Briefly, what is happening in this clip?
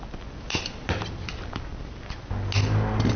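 Metal tools and hard sugar candy knocking and clinking on a candy-making work table, in irregular, scattered strikes, a few of them sharper and louder.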